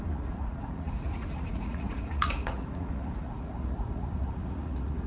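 Soft, repeated scratching of a paintbrush stroking acrylic paint onto a canvas, with one sharp tap about two and a half seconds in.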